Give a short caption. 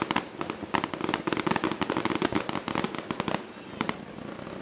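Fireworks display finale.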